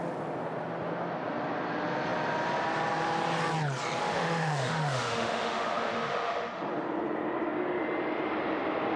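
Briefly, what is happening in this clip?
Le Mans prototype race cars, the 2011 Peugeot 908 V8 turbodiesels, passing at speed in a group.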